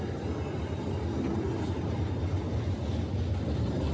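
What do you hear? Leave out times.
Autorack cars of a CSX freight train rolling past.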